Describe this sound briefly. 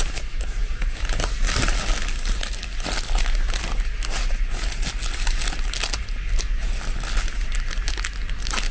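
Continuous irregular crinkling and crackling, like plastic or paper being handled, over a steady low hum.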